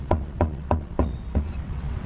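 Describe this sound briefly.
Cleaver chopping meat on a wooden chopping block, in quick runs of several sharp strokes with short pauses between, over a steady low rumble of street noise.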